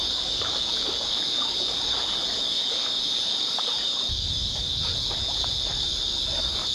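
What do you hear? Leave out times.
Loud, steady high-pitched buzzing of a cicada chorus.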